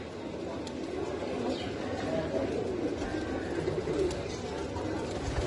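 A flock of domestic pigeons cooing together in a crowded loft, many overlapping coos at a steady level.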